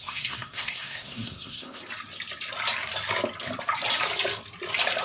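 Tap water pouring into a stainless steel vessel while cut fish pieces are rinsed and turned over by hand, with irregular splashing and sloshing.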